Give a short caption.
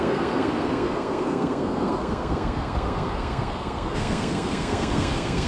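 Sea surf and wind buffeting the microphone.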